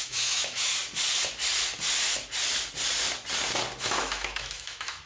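Hand balloon pump worked in quick strokes, a rush of air with each stroke at about two and a half strokes a second, inflating a foil number balloon. Near the end the strokes turn irregular and fade out as the balloon fills.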